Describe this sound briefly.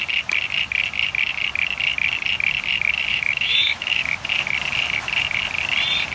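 Chorus of common eastern froglets (Crinia signifera) and eastern sign-bearing froglets (Crinia parainsignifera): a dense, unbroken stream of rapid chirping pulses.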